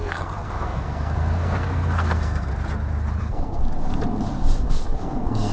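2023 Ford F-250 Super Duty Tremor pickup's engine running low and steady as the truck crawls over boulders in four-wheel-drive low, with a few short knocks; it gets louder about three and a half seconds in.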